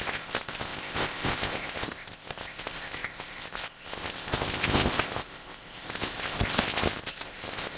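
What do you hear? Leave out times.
Car cabin noise from a drive, road and engine sound, recorded by a dashcam and played back sped up so it becomes a high, crackly hiss that swells and dips, with brief dropouts.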